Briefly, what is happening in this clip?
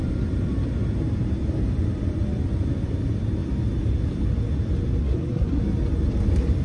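Boeing 787-10 cabin noise heard from a window seat over the wing: a steady low rumble of airflow and engines during the descent into landing.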